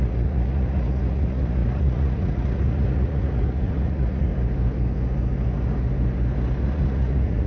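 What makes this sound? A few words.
boat engine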